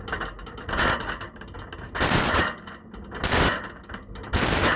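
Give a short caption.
Camera rattling and clattering loose in a bicycle basket while riding, with irregular sharp knocks over a steady road rumble. The rider calls it really rattly and noisy.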